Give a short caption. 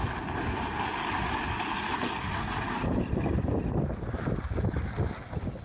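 Modified Power Wheels ride-on car's electric motors whining steadily while its plastic wheels spin and scrub on loose gravel in a skid.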